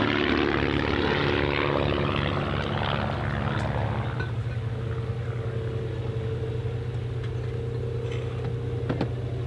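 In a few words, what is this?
light aircraft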